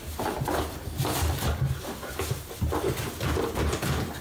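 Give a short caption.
Yellow Labrador puppy digging in a toy box: irregular scratching, rustling and knocking of toys and the box as it paws through them.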